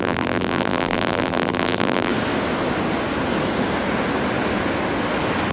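Ocean surf breaking, a steady, even rush of waves.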